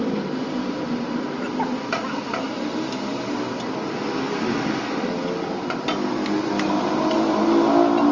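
Stainless-steel exhaust pipes being fitted under a car, giving a few light metallic clinks and taps, over a steady engine hum.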